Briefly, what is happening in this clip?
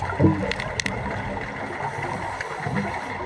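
Scuba diver breathing through a regulator underwater.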